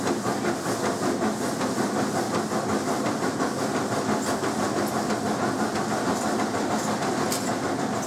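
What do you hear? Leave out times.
GWR King class four-cylinder steam locomotive King Edward II working from the footplate.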